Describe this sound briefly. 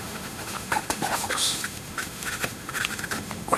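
Scratching and rustling on a cardboard shoebox lined with tissue paper.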